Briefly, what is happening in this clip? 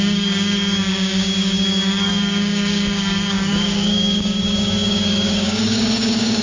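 Motor and propellers of an FPV model aircraft running steadily in flight, picked up by the camera it carries.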